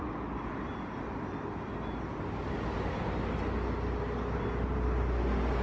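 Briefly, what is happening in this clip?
Jet airliner engines running at low taxi power.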